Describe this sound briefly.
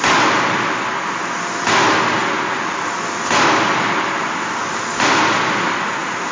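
Closed-die forging press repeatedly striking a red-hot workpiece in its dies.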